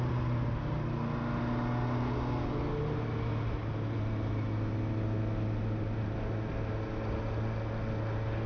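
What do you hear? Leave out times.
Engine of a carburetted 2000 Yamaha YZF R1, a 998 cc inline-four, running continuously at moderate revs.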